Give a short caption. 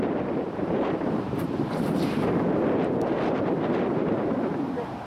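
Strong wind buffeting the microphone: a loud, steady rush of noise that swells and eases slightly in gusts.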